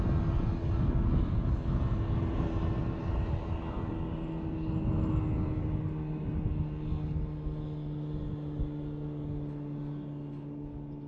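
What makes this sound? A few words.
engine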